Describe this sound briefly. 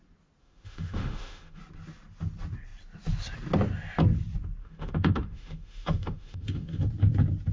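Screwdriver backing screws out of the bottom of a 1973 GMC truck's door panel: irregular clicks, scrapes and knocks of metal on screws and panel.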